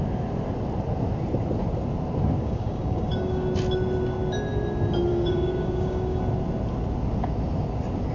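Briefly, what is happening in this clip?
Steady low rumble and rush of a Shinkansen train running, heard from inside the passenger cabin.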